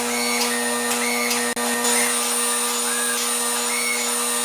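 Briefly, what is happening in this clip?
Steady hum of a running workshop machine motor.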